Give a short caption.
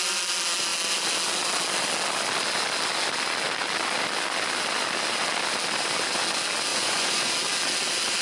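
DJI S1000 octocopter's eight motors and propellers droning steadily in flight, heard close from the camera it carries.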